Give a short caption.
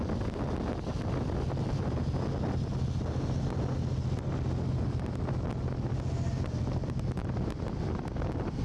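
Motorcycle engine running steadily at cruising speed, heard from on the bike under heavy wind noise on the microphone.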